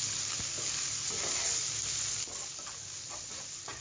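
Shredded cabbage sizzling in hot oil in a frying pan while a wooden spatula stirs through it, mixing in the turmeric and salt. The sizzle drops a little about halfway through, and short scrapes and taps of the spatula stand out near the end.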